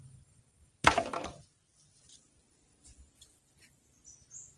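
One sharp wooden crack from a stick about a second in, dying away within half a second, followed by a few faint light clicks.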